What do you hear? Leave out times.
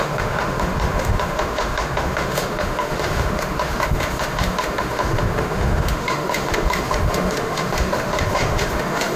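Metal spoon whisking an egg and milk mixture by hand in a plastic bowl: a rapid, steady clicking of spoon against bowl with a faint sloshing.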